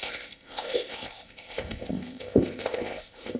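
Paper liner crinkling in short rustles and clicks as it is handled and peeled from a snow-skin mochi, then mouth sounds of biting into the soft mochi near the end.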